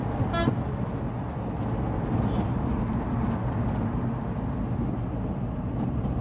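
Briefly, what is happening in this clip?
Steady engine and road noise of a moving vehicle, heard from inside its cab on a highway.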